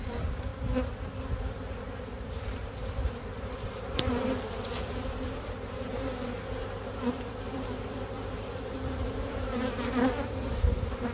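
Honeybees buzzing over an opened hive as a bee-covered frame is lifted out: a steady hum, with a few single bees rising and falling in pitch as they pass close.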